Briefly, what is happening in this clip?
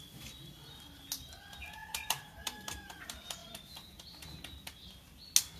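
Light rustling and scattered clicks of a disposable diaper being handled and fastened on a baby monkey.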